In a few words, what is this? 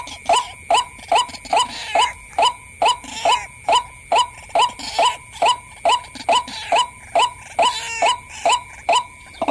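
waterhen call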